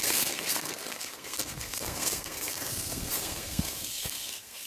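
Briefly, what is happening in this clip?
Nylon tarp fabric rustling and crinkling in irregular bursts as it is unfolded and pitched, with footsteps and scattered small knocks.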